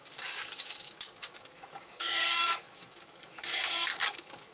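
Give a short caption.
Workshop work sounds.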